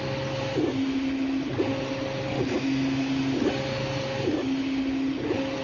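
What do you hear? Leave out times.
Original Prusa Mini 3D printer printing.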